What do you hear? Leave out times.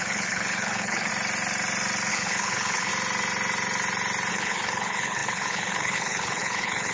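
Walk-behind two-wheel tractor's engine running steadily as it drives a rear rotary tiller through soil.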